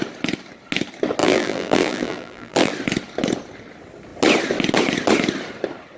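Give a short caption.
Fireworks shells launching from the ground and bursting overhead: sharp bangs coming in quick clusters throughout, each trailing into a short echo.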